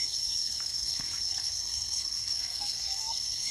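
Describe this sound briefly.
A steady high-pitched insect trill, cricket-like.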